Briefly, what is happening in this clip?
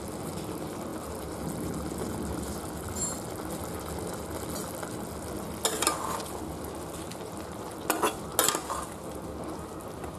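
Chicken in a thin yogurt-lemon sauce bubbling and sizzling steadily in an aluminium kadai over full flame.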